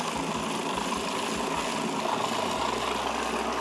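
Electric blender motor running steadily, with a constant whir, as it purées raw salmon, egg and cream into a mousse.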